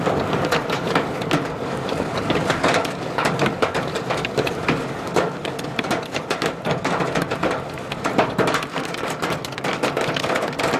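Pea-sized hailstones pelting the car in a dense, irregular clatter of sharp ticks and knocks over a steady hiss of falling ice and rain.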